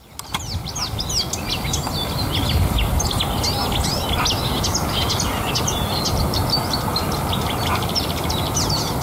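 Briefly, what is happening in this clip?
Marsh warbler singing.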